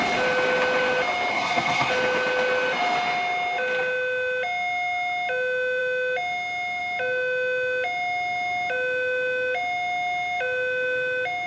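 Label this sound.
railroad crossing alarm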